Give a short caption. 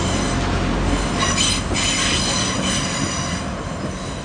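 A Transport for Wales diesel multiple unit passing close by: a loud low rumble of engine and wheels with a high wheel squeal and irregular clicks of wheels over rail joints and points, fading as the train draws away.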